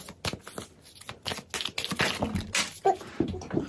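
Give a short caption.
A deck of oracle cards being shuffled by hand: a rapid run of light clicks and slaps as the cards drop onto each other.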